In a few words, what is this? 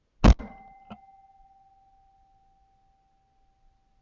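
shotgun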